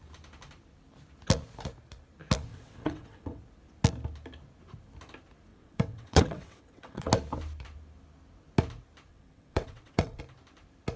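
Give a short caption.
Irregular thunks and taps, about a dozen scattered through the stretch, from a phone being handled and bumped close up in a small room.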